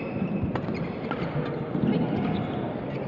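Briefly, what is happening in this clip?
Badminton rally: rackets striking the shuttlecock with a series of sharp pops.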